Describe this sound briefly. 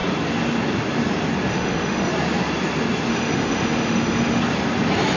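Express train's passenger coaches rolling slowly along the platform with a steady rumble.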